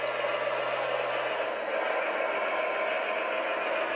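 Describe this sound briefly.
Radio-controlled model hydraulic excavator running: a steady engine-like drone with rattle.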